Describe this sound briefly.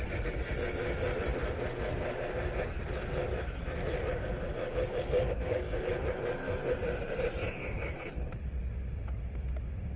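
Scroll saw running with a steady low hum, its reciprocating blade cutting through a wooden panel in two long stretches.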